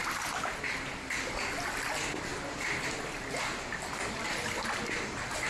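Muddy floodwater running and sloshing across a wrecked shed floor: a faint, uneven watery hiss with scattered small splashes and clicks.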